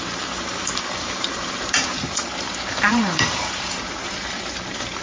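Shrimp, broccoli and bell peppers sizzling in a frying pan while a wooden spatula stirs them, with a few sharp clicks of the spatula against the pan around the middle.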